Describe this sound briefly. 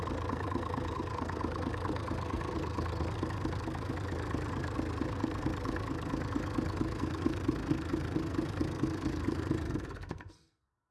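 Perkins 6.372 six-cylinder diesel engine running steadily on a test run, out of its machine on a pallet.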